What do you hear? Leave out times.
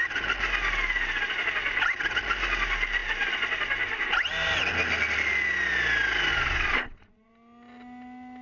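Traxxas Rustler RC truck's electric motor and drivetrain whining steadily while the car lies flipped upside down.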